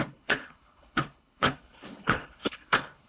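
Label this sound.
wood knocking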